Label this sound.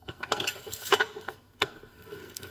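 frying beans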